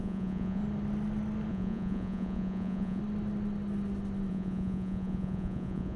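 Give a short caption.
Nissan Diesel UA city bus on the move, its diesel engine and driveline giving a steady drone.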